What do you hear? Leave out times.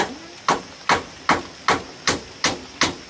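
Sharp knocks from fitting corrugated metal roof sheets onto a wooden frame.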